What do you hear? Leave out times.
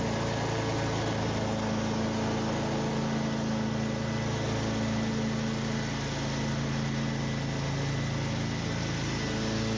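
Exmark Turf Tracer walk-behind commercial mower running at mowing speed while cutting grass, a steady engine note over blade whir whose pitch wavers slightly now and then under load.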